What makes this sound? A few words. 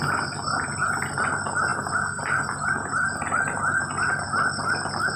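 simmering stew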